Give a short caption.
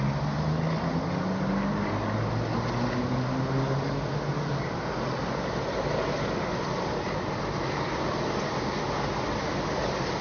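NSW 44 class Alco diesel-electric locomotive working hard up a grade.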